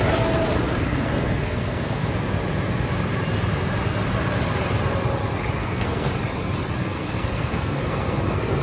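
Small go-kart engines running steadily as karts lap the track, with a low continuous rumble; a kart engine grows more distinct near the end as it passes close by.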